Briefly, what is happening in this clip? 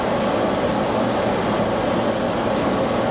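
A fan running steadily: a loud, even rushing noise with a steady hum under it.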